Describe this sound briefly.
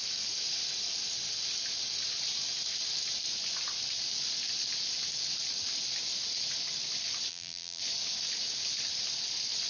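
Car wash water jets spraying steadily: an even, high hiss of pressurised water that holds without a break.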